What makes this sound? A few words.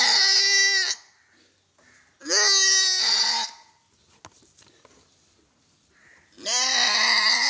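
goat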